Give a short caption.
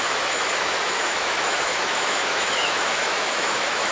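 Dense, steady hiss of forest ambience.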